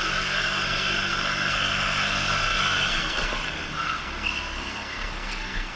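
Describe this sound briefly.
Electric go-kart heard from the driver's seat: the motor's whine rises in pitch as the kart speeds up and dips as it slows, several times over, above a steady rush of tyre and wind noise.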